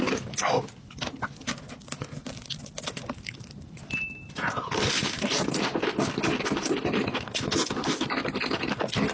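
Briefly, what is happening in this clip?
Close-miked eating sounds: a person chewing and biting food, with wet mouth clicks and crunching, as noodles and a cheese-coated fried corndog are eaten.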